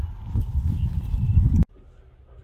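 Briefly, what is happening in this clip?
Gusty wind buffeting the microphone over the distant massed calling of a huge snow goose flock.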